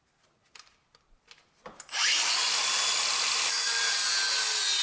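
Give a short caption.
Makita 18V cordless angle grinder with a cutting disc cutting through a steel car drive shaft: a high motor whine over the grinding of disc on metal. It runs in two cuts.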